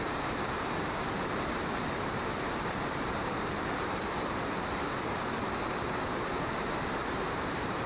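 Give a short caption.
The Merced River in powerful high flow, whitewater rapids rushing over and around boulders just below the bridge: a loud, steady rush of water with no let-up.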